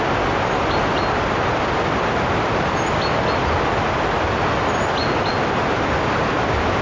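Woodland ambience: a steady, even rushing hiss, with a small bird giving short high calls, paired notes about every two seconds.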